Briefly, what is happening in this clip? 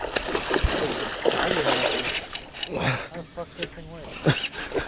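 A hooked fish splashing and thrashing at the water's surface beside the boat as it is scooped into a landing net, with water sloshing and a few short knocks.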